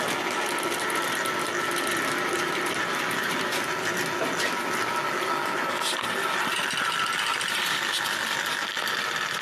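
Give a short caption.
Tri-ang model train running along the track: a steady small electric motor hum with the rattle of wagon wheels on the rails, swelling as the wagons pass close by, with a few sharp clicks.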